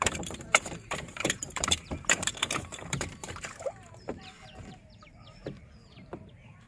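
A freshly caught fish flapping on a wooden boat's plank deck, a rapid, irregular run of slaps and knocks on the boards for about four seconds. After that, birds chirping.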